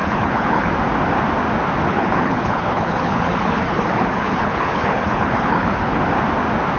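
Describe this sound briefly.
Steady roar of city traffic noise, an even rushing sound with no distinct events.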